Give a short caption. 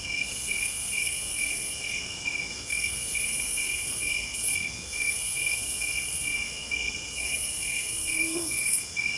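Crickets and other insects chirping in a steady chorus. One insect keeps up an even, rapid pulsing chirp.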